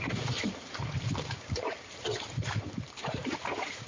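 Carabao hauling a loaded sled through a muddy rice-field track: a string of irregular short noises from the animal and from its hooves and the sled in the mud.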